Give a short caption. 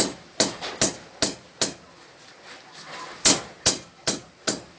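Hammer striking the steel frame of a window grill as it is fitted into a concrete wall opening.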